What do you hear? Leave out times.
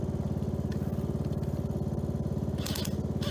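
Riding lawn mower engine idling steadily throughout.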